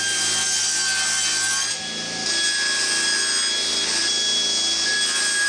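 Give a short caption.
A thickness planer switched on and running with a steady hum.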